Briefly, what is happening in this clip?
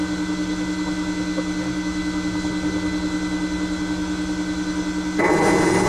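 Bell 429 helicopter's twin turboshaft engines during start-up, heard inside the cockpit: a steady whine made of several held tones.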